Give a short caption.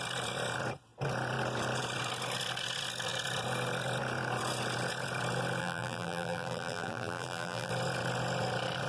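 Scroll saw running with its blade cutting through a walnut bowl ring: a steady low buzz with the rasp of the cut.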